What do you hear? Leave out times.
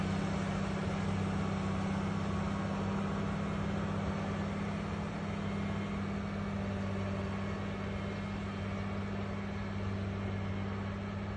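Diesel engines of several large farm tractors running steadily under load as they pull cultivators through the soil, a low, even drone.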